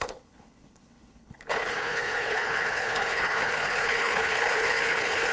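A knife cuts through a lemon onto a plastic cutting board with two sharp knocks. About one and a half seconds in, an electric citrus juicer's motor starts and runs steadily, spinning its reamer as a lemon half is pressed down on it to juice it.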